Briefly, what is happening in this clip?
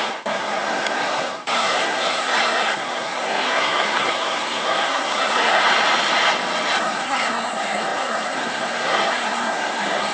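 Propane torch flame hissing steadily.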